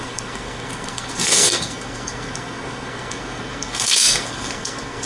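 A folding hand fan snapped open twice with a sharp rustling swish, about one and a half seconds in and again, louder, about four seconds in.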